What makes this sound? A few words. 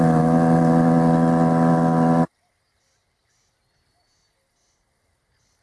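engine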